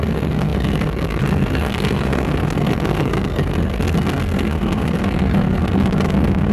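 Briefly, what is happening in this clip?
Ariane 5 ECA rocket at liftoff, its Vulcain core engine and two solid rocket boosters firing.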